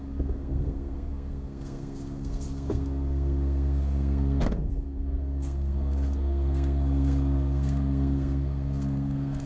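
A steady low rumble with a hum under it throughout. About four seconds in, one sharp knock as the van's door is shut. After that come light crunching steps on gravel.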